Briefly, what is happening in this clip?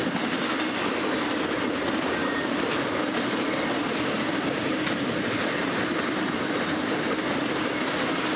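Wheels of a BNSF intermodal freight train's flatcars, loaded with highway trailers, rolling past on the rails with a steady rumble and clickety-clack.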